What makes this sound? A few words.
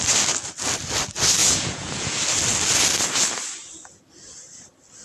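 plastic container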